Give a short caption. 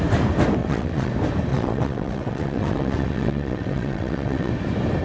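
Freight train of open-top gondola cars rolling past, a steady rumble of cars and wheels on rail.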